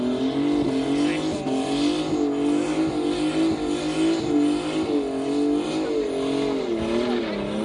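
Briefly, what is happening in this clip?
Car spinning donuts with its rear tyres smoking: the engine is held at high revs in steady stretches, dipping and climbing again, with the hiss of spinning tyres underneath.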